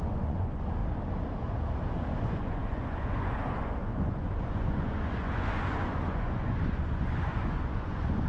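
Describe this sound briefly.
A car being driven, with a steady low rumble of engine and road noise.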